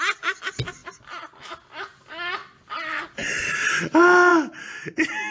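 A man laughing hard in choppy bursts, with a breathy wheezing stretch and one long drawn-out laugh about four seconds in.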